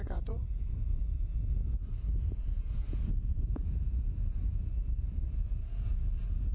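Strong gusting wind buffeting the microphone: a loud, uneven low rumble.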